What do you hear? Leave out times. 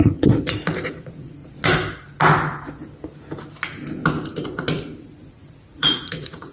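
Scattered metallic clicks and taps of a small hand tool and fingers against a motorcycle balancer gear and its coil damper springs as the springs are worked into place.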